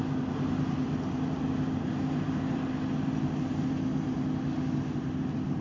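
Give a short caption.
Claas Lexion 670 combine harvester running under load while cutting barley.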